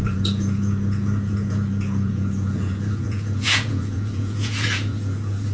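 Shoulder massage: hands gripping and kneading through a cotton T-shirt, with a sharp click just after the start and two brief swishes of hands on the fabric around three and a half and four and a half seconds in, over a steady low hum.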